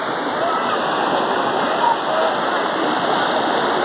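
Steady rush of small waves washing onto a sandy beach, with water sloshing around people wading in the shallows and faint voices.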